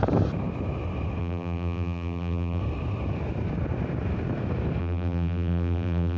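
Motorcycle running steadily at cruising speed on the road, its engine and road noise heard as an even, unchanging rumble.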